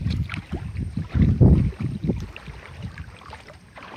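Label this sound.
wind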